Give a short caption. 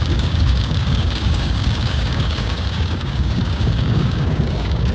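Heavy rain beating on a car's roof and windshield, heard from inside the cabin, over the steady low rumble of the car driving on a wet dirt road.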